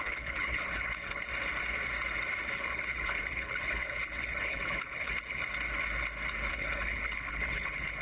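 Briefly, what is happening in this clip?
Dirt-track race car engine running hard at racing speed, heard loud from inside the cockpit, its pitch rising and falling through the laps, mixed with rushing wind and track noise.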